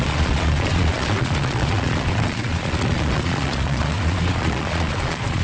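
Steady rain falling on open reservoir water, an even hiss of drops on the surface, over a low steady rumble.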